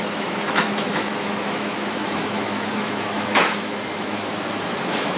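Steady drone of ventilation or refrigeration machinery with a constant low hum, broken by a few short knocks and clacks, the sharpest about three and a half seconds in.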